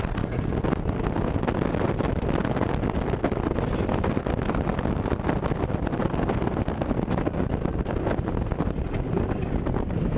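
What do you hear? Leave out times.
Rocky Mountain Construction wooden roller coaster train at full speed: a loud, steady rush of wind on the microphone over the rumble of the train on the track.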